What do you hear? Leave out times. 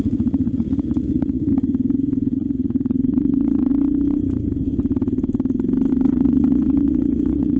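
Trail motorcycle engine running steadily while riding along a rough dirt track, its note wavering only slightly.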